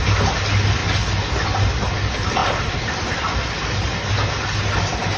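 Steady rain falling, an even hiss flecked with many small drop patters, over a low steady rumble.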